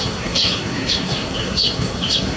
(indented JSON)
{
  "title": "No., Lane, Minxiang Street, East District, Hsinchu City, Taiwan - Lunchtime at Jin Shin Lake",
  "date": "2019-07-26 12:48:00",
  "description": "From within a covered park-bench area overlooking the lake, ducks, other birds and people pass the time, as the lunch hour concludes. Stereo mics (Audiotalaia-Primo ECM 172), recorded via Olympus LS-10.",
  "latitude": "24.78",
  "longitude": "121.01",
  "altitude": "82",
  "timezone": "Asia/Taipei"
}